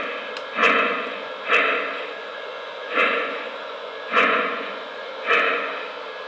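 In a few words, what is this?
model train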